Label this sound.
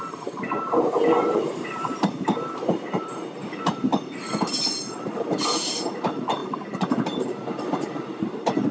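train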